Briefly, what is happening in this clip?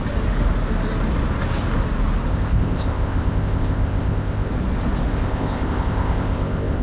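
City street traffic: a steady low rumble of passing vehicles.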